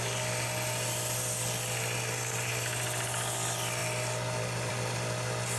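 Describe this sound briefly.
Mini belt sander running with a steady motor hum, and the rasp of a small wooden piece pressed against the moving belt and rolled back and forth to round its corners. The sanding noise shifts as the contact changes.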